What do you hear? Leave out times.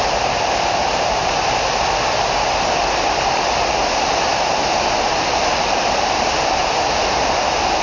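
Waterfall inside a limestone cave, pouring into a rock pool: a loud, steady rush of falling water that does not change.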